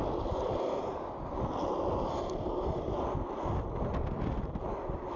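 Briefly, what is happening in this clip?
Heavy wind noise on the microphone of a camera riding along on a fast downhill longboard, mixed with the steady rumble of the board's wheels rolling on asphalt.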